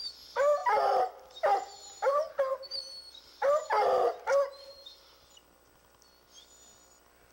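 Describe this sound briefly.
Treeing Walker hounds baying at a treed mountain lion.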